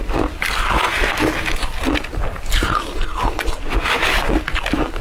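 Frozen shaved ice crunched and chewed close to a clip-on microphone: a quick, irregular run of crisp crunches, several louder ones standing out.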